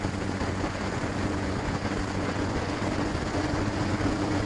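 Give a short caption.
FlyZone Cessna 182 RC model plane's electric motor and propeller running steadily in flight, heard from a camera mounted on the plane: a steady hum whose pitch shifts slightly a few times, under a rush of airflow noise.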